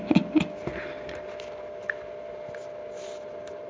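A few light clicks and taps in the first second as a fountain pen is handled, then only a faint steady hum.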